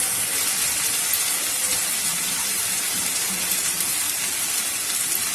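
Chunks of potato in spice paste and oil sizzling steadily in a non-stick kadai as they are fried down (kashano), giving an even hiss.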